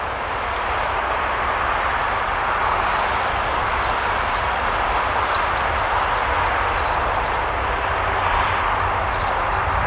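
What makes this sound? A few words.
train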